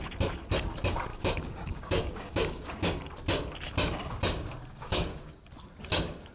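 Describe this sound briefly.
Footsteps inside a corrugated metal culvert pipe.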